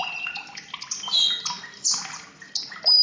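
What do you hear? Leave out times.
Asian glossy starling calls: a busy, unbroken stream of sharp whistles, chirps and squawky notes.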